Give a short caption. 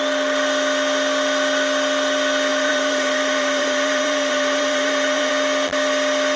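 LaserPecker 4 laser engraver with its rotary extension running an engraving job: a steady, drill-like machine whine over a hum.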